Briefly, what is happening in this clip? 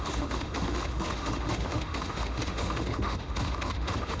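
Treadle sewing machine stitching, the needle going in a fast, even clicking rhythm.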